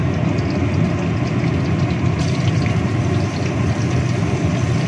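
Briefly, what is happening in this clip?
Kitchen range-hood extractor fan running steadily while pieces of flour-coated fish sizzle and crackle in hot oil in a wok.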